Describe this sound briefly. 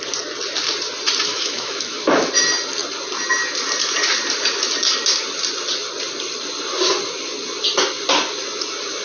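Raccoon picking up and chewing shelled peanuts on a hardwood floor: irregular sharp clicks and crunches.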